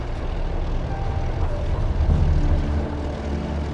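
Diesel-electric locomotives of a narrow-gauge train working upgrade, heard from a coach further back as a steady low engine drone mixed with the running noise of the train. The drone swells a little about halfway through.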